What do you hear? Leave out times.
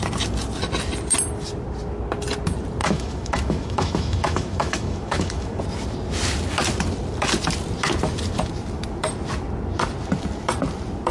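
Kershaw Camp 10 machete blade striking and shaving a dry wooden stick in quick, sharp, irregular chops, coming in runs with short pauses.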